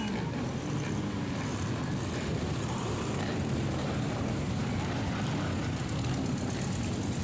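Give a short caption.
Dozens of motorcycles riding past slowly in a dense column, many engines running at once in a continuous din. Here and there one bike's engine note rises and falls as it passes or revs.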